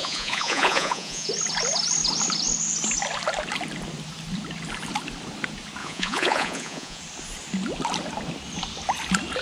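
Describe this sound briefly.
Water sloshing and splashing in irregular swishes around the legs of someone wading through a shallow creek.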